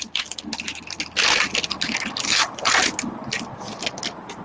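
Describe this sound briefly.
Foil trading-card pack wrapper crinkling and tearing in the hands.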